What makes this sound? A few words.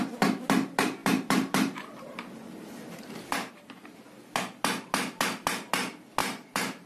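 hammer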